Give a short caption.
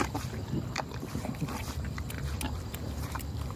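A cow being drenched with a green herbal mixture from a plastic bottle held in its mouth: liquid sloshing and gurgling, with irregular sharp clicks and crackles of the bottle being handled, over a steady low rumble.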